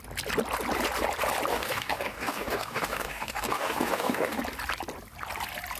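Muddy water sloshing and splashing in a basin as a toy is swished through it by hand, with continuous irregular splashes and drips.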